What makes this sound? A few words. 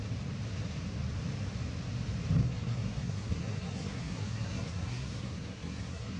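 ocean surf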